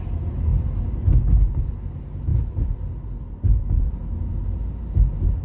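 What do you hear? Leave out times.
Mercedes-Benz car driving slowly, heard from inside the cabin: a steady low engine and road rumble with a few louder low bumps.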